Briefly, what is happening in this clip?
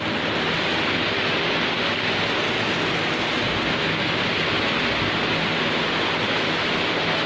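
Heavy rain falling, a loud steady hiss.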